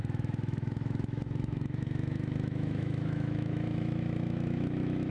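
Motorcycle engine running steadily under way, its note climbing a little through the middle as the bike picks up speed.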